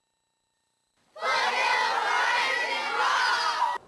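A group of children shouting and cheering together, many high voices at once. It starts about one and a half seconds in and cuts off suddenly.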